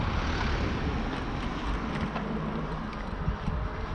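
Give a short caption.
Wind buffeting the microphone of a camera on a moving bicycle: an uneven, rumbling rush.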